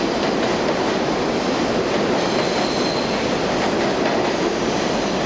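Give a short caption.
Budd-built R32 subway train pulling out of an underground station, its cars running steadily past on the rails.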